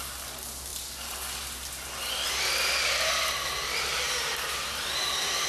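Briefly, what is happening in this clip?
Brushless electric motor of a WLtoys L212 Pro RC truck on a 2S LiPo, revving in repeated bursts. It gives a high whine that climbs sharply in pitch and drops away again, about five hard accelerations, with steadier whining between them.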